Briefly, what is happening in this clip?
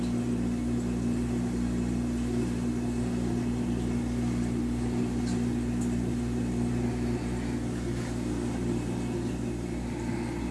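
Steady electric hum of a running reef aquarium's pumps and equipment.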